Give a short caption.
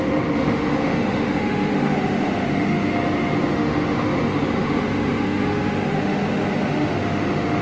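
Light metal clicks and knocks as a pump impeller is fitted onto a repaired motor shaft in a metal lathe.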